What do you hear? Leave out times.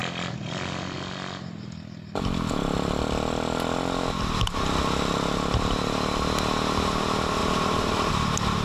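Small off-road dirt bike engines running as they ride along rough forest tracks, the engine note rising and falling with the throttle.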